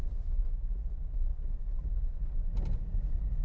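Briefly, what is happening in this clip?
Steady low rumble of a running Nissan Terrano heard inside the cabin.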